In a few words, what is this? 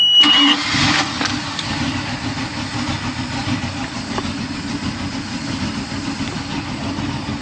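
boat engine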